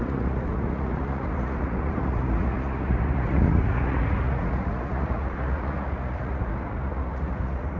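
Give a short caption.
Steady road-traffic noise, with several vehicles passing one after another.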